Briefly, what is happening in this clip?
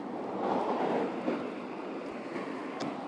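Pram wheels rolling over tarmac.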